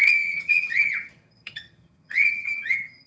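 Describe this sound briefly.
Cockatiel calling over and over.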